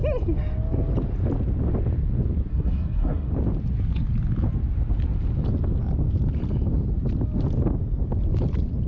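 Wind buffeting the microphone: a steady low rumble, with faint scattered knocks and splashes on top.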